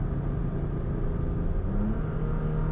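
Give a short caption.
The 3.5-litre V6 of a 2019 Toyota Tacoma TRD Sport under heavy load, towing a travel trailer up a long grade, heard inside the cab over steady road noise.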